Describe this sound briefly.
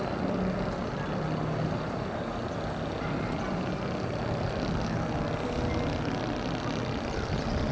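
Distant jet aircraft noise across an airport: a steady rushing roar with a faint steady tone, from a Boeing 777-200ER rolling out on the runway after landing.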